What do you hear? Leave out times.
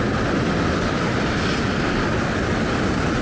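Sea surf washing steadily onto the beach, with some wind buffeting the microphone.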